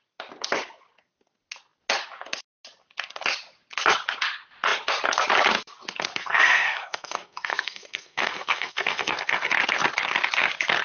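Thin plastic water bottle crinkling and crackling in the hand while someone drinks from it, the walls denting and popping. Scattered crackles at first, then almost continuous crackling from about halfway in.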